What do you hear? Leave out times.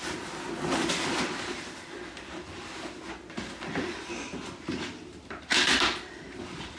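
Handling noises from a pushchair's seat unit and frame: low rustling of fabric and parts.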